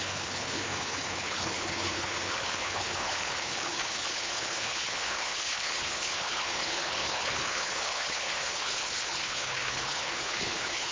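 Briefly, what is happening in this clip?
Jeep Cherokee ploughing through deep water: a steady rush of splashing water thrown up by the wheels, with the engine running underneath and its pitch rising and falling.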